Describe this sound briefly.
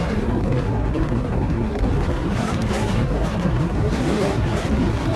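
Wind buffeting the microphone of a camera moving fast down a snow slope: a steady, deep rushing noise with no pauses.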